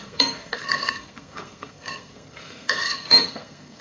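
Metal forks and spoons clinking and scraping against ceramic plates as food is eaten, a string of short sharp clinks, the loudest near the start and about three seconds in.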